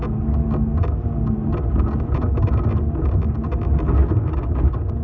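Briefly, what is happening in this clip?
Excavator diesel engine running steadily under work, heard from the cab, with a steady hum and a whine above it as the boom and bucket swing and scrape through roadside brush and soil.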